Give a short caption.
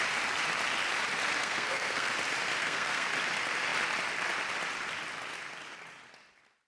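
Audience applauding steadily.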